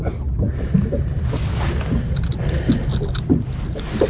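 Wind rumbling on the microphone, with light clicks and rustling from hands working treble hooks out of a largemouth bass's mouth, thickest in the middle and later part.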